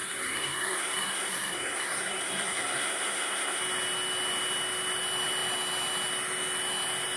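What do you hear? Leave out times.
Vacuum cleaner running with a crevice tool: a steady motor whine over rushing air, getting a little louder and softer as the nozzle is worked about, drawing up loose dirt and crumbs.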